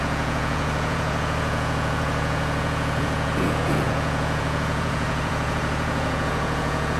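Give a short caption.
Genie articulating boom lift's power unit running with a steady low hum as the boom slowly raises its load.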